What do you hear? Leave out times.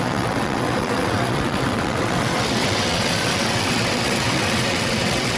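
Steady city street ambience.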